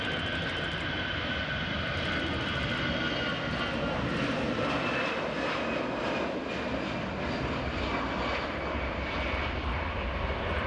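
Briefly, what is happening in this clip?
Airbus A320-214 jet airliner's CFM56-5B turbofans at takeoff thrust through the takeoff roll, liftoff and climb-out.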